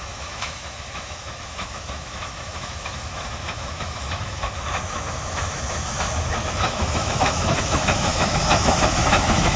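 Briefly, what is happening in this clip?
Steam locomotive No. 31592, an SECR C class 0-6-0 tender engine, approaching and passing with its train of coaches: steam hiss and the rattle of wheels on rail.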